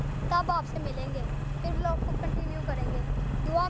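A boy talking over the steady low rumble of a moving vehicle and the wind of the ride.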